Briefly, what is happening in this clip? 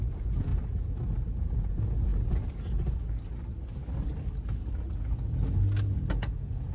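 Inside a moving car: a steady low rumble of the engine and tyres on a wet, rutted unpaved road, with the odd knock from the bumps.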